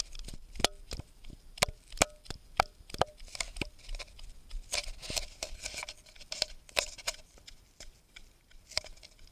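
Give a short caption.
Handling noise from an SJ1000 action camera carried while trail running: rubbing and irregular sharp knocks over a low rumble.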